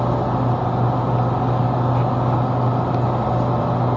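Compressor and condenser fan of a True refrigeration unit running steadily: a constant low hum with even fan air noise over it.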